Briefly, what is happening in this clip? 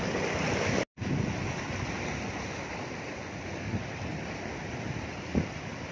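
Sea surf washing against shoreline rocks, with wind on the microphone.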